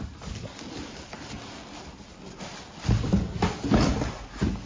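Tissue paper and cardboard rustling as a boxed toy is pulled out of a corrugated cardboard shipping carton, with heavier scraping and bumping of the box against the carton from about three seconds in.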